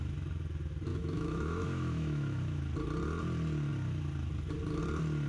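Honda CRF50 dirt bike's small single-cylinder four-stroke engine revved by hand on the throttle three times, each blip rising and dropping back toward idle. This is a test for the bog at wide-open throttle, which a leaf-clogged air filter and dirty spark plug had caused; both have now been cleaned.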